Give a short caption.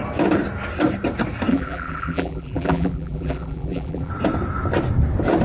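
Scattered light clicks and taps of a hand tool against the metal and plastic parts of a distributor while wiring it, about a dozen short knocks spread unevenly through.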